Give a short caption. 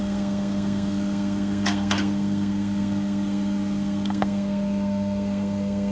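A steady low hum throughout.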